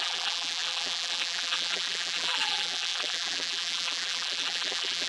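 Steady rushing noise of a light aircraft's engine at takeoff power and the airflow, heard inside the cockpit during the takeoff roll, with faint knocks from the runway.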